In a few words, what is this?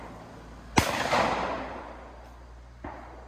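shotgun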